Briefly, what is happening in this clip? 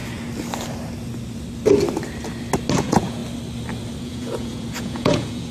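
A basketball knocking on concrete pavement as a capuchin monkey bats and pushes it along.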